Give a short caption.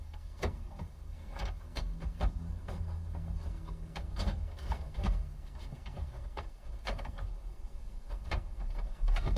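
Hands working on wiring and parts under a stripped car dashboard: irregular clicks, knocks and rattles of plastic and metal.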